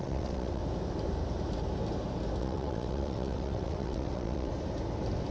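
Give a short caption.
Mercedes-Benz O405 N2 city bus's rear-mounted engine idling steadily while the bus stands still.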